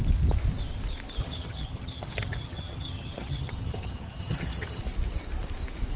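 Several birds chirping and calling, with a sharp high note that comes back every two to three seconds and quick runs of shorter chirps, over a steady low rumble.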